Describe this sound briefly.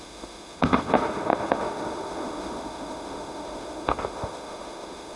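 Aerial firework shells bursting.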